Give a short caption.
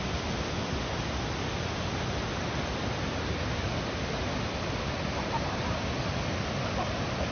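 Steady rush of a waterfall, water pouring down rock cascades into a pool.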